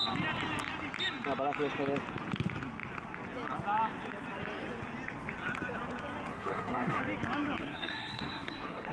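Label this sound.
voices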